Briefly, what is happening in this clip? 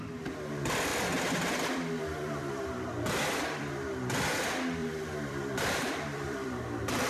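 Wall-of-death motorcycle engines running hard inside the wooden drum.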